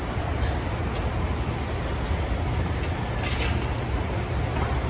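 City street traffic: a steady low rumble of passing vehicles, with a brief hiss about three seconds in.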